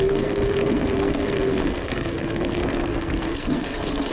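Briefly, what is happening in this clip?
iScooter iX5 electric scooter ridden over a gravel and dirt trail: the 800 W motor whines steadily, its pitch rising and falling a little with speed, over continuous tyre noise and small rattles and knocks from the rough surface.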